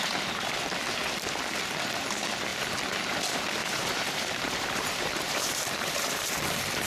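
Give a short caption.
Footsteps of a large crowd of marathon runners on cobblestones, a steady dense patter of many feet, with indistinct voices mixed in.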